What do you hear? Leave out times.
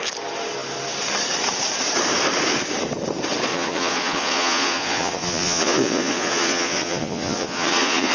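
Skis sliding and scraping over snow during a downhill run, mixed with wind rushing over the camera microphone.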